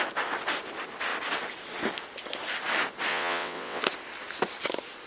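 Sneakered footsteps pressing into deep fresh snow, about one step a second.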